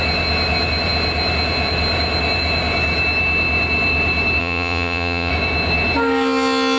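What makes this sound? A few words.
diesel locomotive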